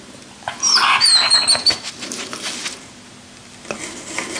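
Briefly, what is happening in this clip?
A plastic bag and T-shirt crinkling and rustling as a dog noses and burrows into them.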